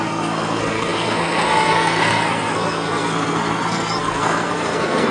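A JCB 3DX backhoe loader's diesel engine runs under load as it digs and loads soil, with a tractor's diesel engine idling alongside. A short, faint rising whine comes about two seconds in.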